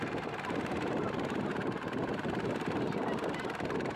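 Kubota ZT155 single-cylinder diesel of a two-wheel walking tractor running under load, a rapid, even chugging, as it drags a loaded trailer through deep mud.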